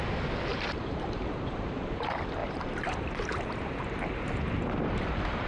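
Wind buffeting the microphone: a steady rough rumble over open water, with a few faint short high sounds about one and a half and two and a half seconds in.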